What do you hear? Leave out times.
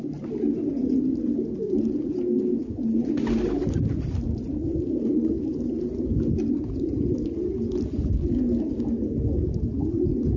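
A flock of fancy pigeons cooing continuously, many birds' coos overlapping.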